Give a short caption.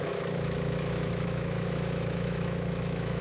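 Two-stage snowblower's small single-cylinder engine running steadily under load as it augers through deep, hard wet snow.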